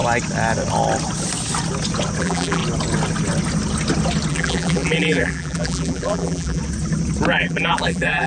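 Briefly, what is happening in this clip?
Small boat motor running steadily, pushing the jon boat along.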